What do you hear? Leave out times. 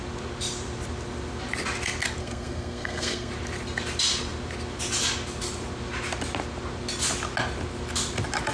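Small plastic jars of nail product handled while their seals and wrapping are peeled off: scattered light clicks, taps and crinkles.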